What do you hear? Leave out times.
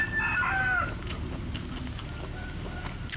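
A person chewing and crunching a mouthful of food, with many short wet mouth clicks.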